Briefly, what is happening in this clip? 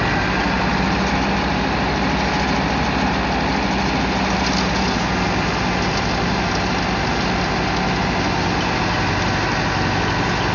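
Massey Ferguson 385 tractor's diesel engine driving a wheat thresher through its PTO shaft.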